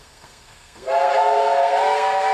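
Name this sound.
steam locomotive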